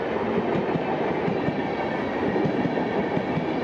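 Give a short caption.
LHB passenger coaches rolling past close by, their wheels running on the rails with a loud, steady rolling noise.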